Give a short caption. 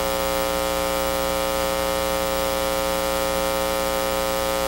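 Steady electrical mains hum, a buzz with many overtones, from the sound system or recording chain.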